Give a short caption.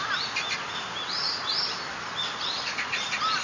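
Many small birds chirping and calling over a steady background hiss.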